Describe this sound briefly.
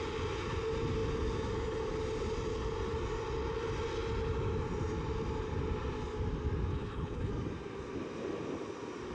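Boeing 737 MAX 8's CFM LEAP-1B turbofan engines running at high thrust for takeoff.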